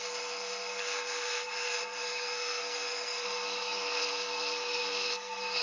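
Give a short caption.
Electric scroll saw running and cutting a circle out of a wooden board: a steady motor hum with the blade rasping through the wood.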